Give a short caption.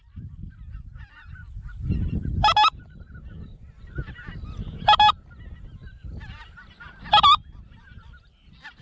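Goose calling.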